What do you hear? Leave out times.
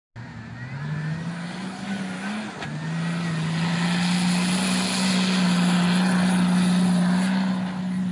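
A 4x4 off-road vehicle's engine running hard at a fairly steady pitch.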